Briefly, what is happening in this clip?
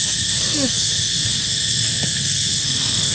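Steady, high-pitched drone of a forest insect chorus, with a low rumble beneath it.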